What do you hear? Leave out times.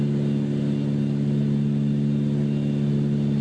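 Cabin noise of a Britten-Norman BN-2 Islander in flight: its twin engines and propellers drone steadily and loudly, and the lowest part of the drone fades out and returns a couple of times.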